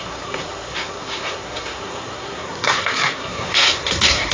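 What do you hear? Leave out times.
A sheet of copy paper being folded and creased by hand: a soft steady rustle of paper sliding under the hands.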